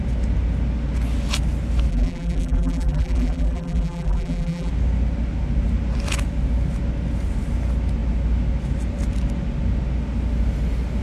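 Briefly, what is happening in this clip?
A steady low rumble with hiss and a few sharp clicks.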